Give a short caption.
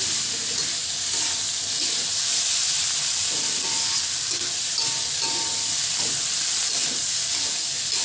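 Sliced onions, chilies and dried shrimp sizzling in hot oil in a wok, with a steady hiss, while a metal spatula stirs and tosses them, scraping and clicking against the pan many times.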